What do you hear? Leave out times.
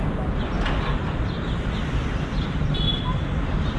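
Outdoor street ambience: a steady low rumble with faint distant voices and a few small high chirps of birds.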